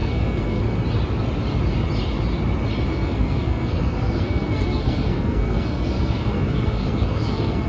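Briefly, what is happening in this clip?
Outdoor city ambience: a steady low rumble with a thin, steady high tone and small birds chirping over and over.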